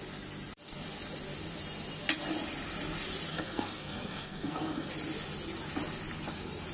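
Marinated chicken pieces sizzling steadily in oil with fried onion masala in a nonstick frying pan, stirred with a wooden spatula that lightly taps and scrapes the pan a few times. The sound cuts out briefly about half a second in.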